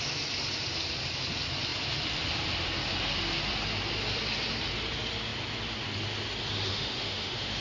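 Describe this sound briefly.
Heavy rain pouring onto pavement and leaves, a dense, steady hiss.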